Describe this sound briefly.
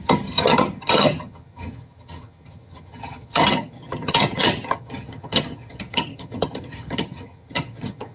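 Scraping and rubbing in a Harman pellet stove's sheet-metal ash compartment as ash and soot are cleared out.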